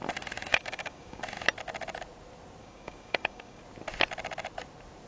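Praktica HD camcorder's lens motor, heard through the camcorder's own built-in microphone: short bursts of fast ticking as the 10x optical zoom and focus drive the lens. There are three bursts, with a few single clicks between the second and third.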